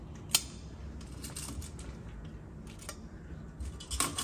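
Kitchen tongs clicking as roast potatoes are picked out of a Ninja Foodi basket and set on a plate: a sharp click about half a second in, scattered light ticks, and a short cluster of knocks near the end, over a low hum.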